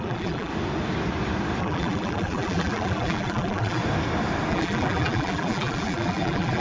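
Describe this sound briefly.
Butter sizzling on a large hot flat griddle (tawa) around a stuffed paratha.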